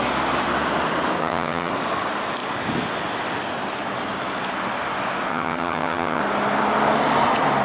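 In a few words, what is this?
fire engine siren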